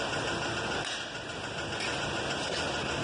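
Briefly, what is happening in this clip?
An engine running steadily in the background.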